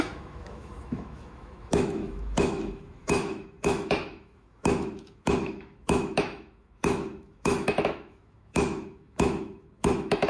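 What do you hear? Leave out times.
Hand hammer forging a red-hot steel knife blade on an anvil.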